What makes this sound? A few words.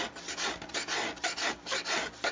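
wood scraper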